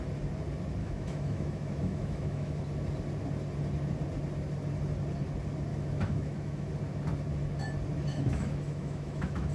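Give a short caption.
Indesit IDC8T3 condenser tumble dryer running a drying cycle: a steady low hum and rumble from the turning drum and fan, with scattered light clicks and knocks.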